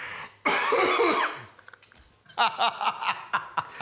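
A man coughing and spluttering hard about a second in, then breaking into a run of short bursts of laughter in the second half.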